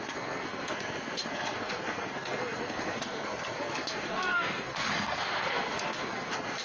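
A 25-pounder field gun firing once: a single loud bang about five seconds in, dying away over about a second.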